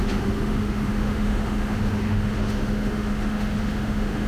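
Steady mechanical hum with a constant low drone and no sudden sounds.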